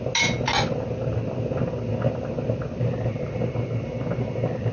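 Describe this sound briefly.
Metal spoon clinking and scraping against a ceramic bowl as a chickpea salad is stirred, in irregular sharp clinks.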